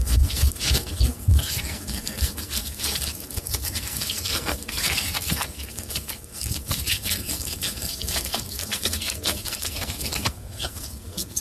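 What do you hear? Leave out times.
Sticky hotteok dough squelching and pulling apart in gloved hands as it is pressed and wrapped around a vegetable-and-egg filling.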